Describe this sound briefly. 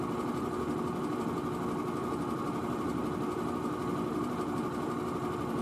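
Engine of an all-terrain vehicle idling steadily, with a constant whine over its running note.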